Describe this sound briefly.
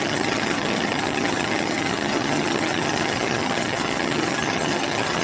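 Borewell drilling rig boring with its air hammer: a steady, loud mechanical clatter and rush of compressed air blowing rock dust up out of the hole, over the rig's running engine.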